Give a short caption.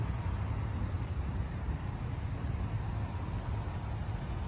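Busy city street traffic: cars and trucks driving past with a steady low rumble. A short car horn toot sounds late on.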